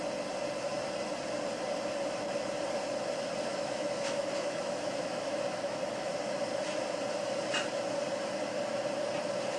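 Steady hum and hiss with no speech, broken by a few faint light clicks as a small steel pin is worked by hand into a hole in the undercut tool's steel shaft.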